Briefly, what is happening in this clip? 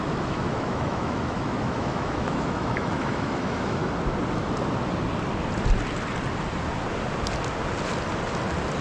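Big river rushing, a steady wash of water noise.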